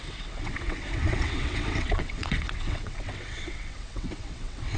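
Wind and choppy water around an anchored jet ski, a steady rumbling noise with no engine running, with a few small clicks and knocks from handling the fishing rod and reel, a cluster of them about halfway through.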